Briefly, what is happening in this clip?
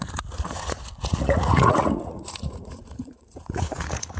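Muffled underwater noise picked up by a camera held in the sea while snorkeling.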